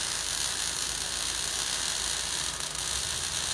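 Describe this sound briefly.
MIG welding arc running steadily while a fillet weld is laid on a T-joint: a continuous crackling sizzle.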